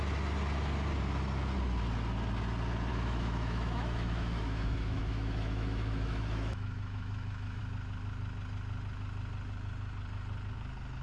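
Mahindra compact tractor's diesel engine running steadily, its pitch shifting about one and a half seconds in. Partway through, the sound turns suddenly duller and quieter.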